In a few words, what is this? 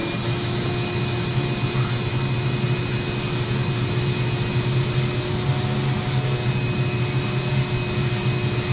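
shop vacuum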